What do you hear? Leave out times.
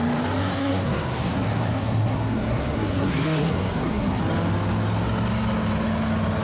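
Several dirt-track race car engines running at low speed together, a loud, steady mix of overlapping engine notes with a few brief revs.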